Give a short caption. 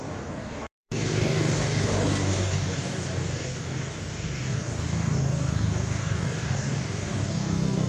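Steady motor-vehicle engine noise with a low rumble.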